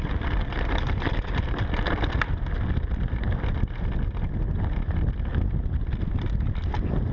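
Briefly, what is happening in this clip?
Mountain bike descending a dirt trail: a steady rush of wind buffeting the camera's microphone, mixed with the tyres rumbling over dirt and leaves and scattered short clicks and rattles from the bike.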